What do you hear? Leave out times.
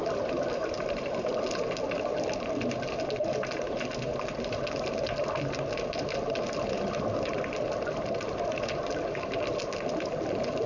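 Underwater sound through a dive camera's housing.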